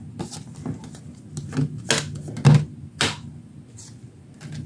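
Tarot cards being handled: a handful of soft, short clicks and taps, the clearest three about half a second apart near the middle.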